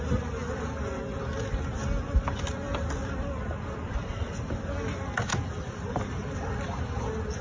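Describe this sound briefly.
Honeybees buzzing around an open top-bar barrel hive: a steady hum that wavers slightly in pitch. A few knocks and clicks come from the wooden top bars being worked with a hive tool.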